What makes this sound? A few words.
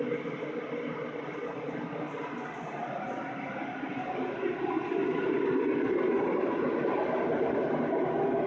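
machinery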